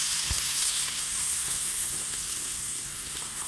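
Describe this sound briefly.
Halved tomatoes sizzling on a hot stone slab over a wood fire: a steady high hiss with faint scattered crackles.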